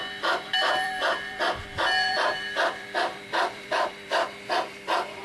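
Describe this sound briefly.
Sound decoder (Soundtraxx Tsunami) in an HO-scale Pennsylvania Railroad 0-6-0 steam switcher playing recorded steam-locomotive sound.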